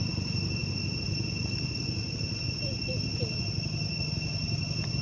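Insects droning with a continuous, even, high-pitched tone, over a steady low rumble.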